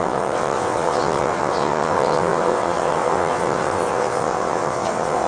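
Honeybees buzzing as they forage among lavender flowers: a faint, steady hum.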